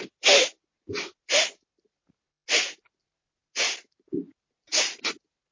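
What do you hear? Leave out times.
Kapalabhati breathing.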